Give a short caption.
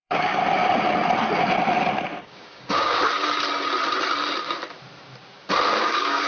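Electric countertop blender running, blending mango, milk and ice into a shake.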